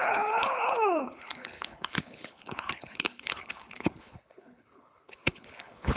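Clear plastic blister packaging being handled and opened, crinkling with scattered sharp clicks and crackles. A drawn-out wavering voice-like note falls in pitch and stops about a second in, and there is a heavy thump near the end.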